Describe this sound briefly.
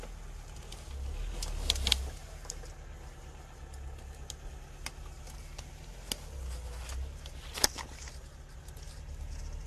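Lada Niva's engine idling with a steady low rumble that swells and fades while the car is hauled up a slope by its winch.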